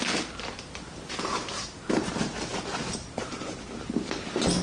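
Light rustling and a few small clicks of toiletry items and a bag being handled, with a sharper click near the end.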